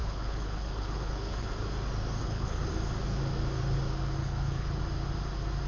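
Steady low background rumble and hum, with no speech. The hum grows a little stronger in the middle.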